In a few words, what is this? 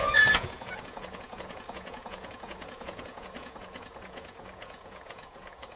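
mechanical rattle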